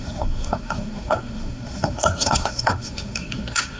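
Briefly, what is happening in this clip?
Small screwdriver turning out screws from a graphics card's casing: irregular sharp clicks and ticks of the tip working in the screw heads, with a quick run of clicks late on.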